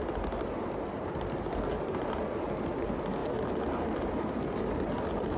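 Gauge 1 model train rolling along the track: a steady rumble of wheels on rail that grows louder as it nears, with many small clicks and rattles over the rail joints.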